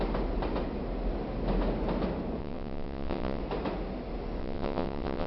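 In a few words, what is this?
rumble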